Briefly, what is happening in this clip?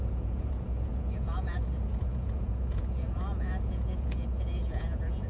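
Steady low rumble of engine and road noise heard inside a truck cab at highway speed, with indistinct voices faintly over it.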